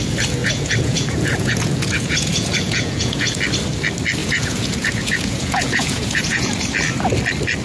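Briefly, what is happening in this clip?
White domestic duck quacking in many short, quick calls.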